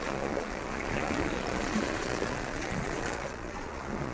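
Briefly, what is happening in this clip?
Steady rushing of a waterfall pouring into a pool.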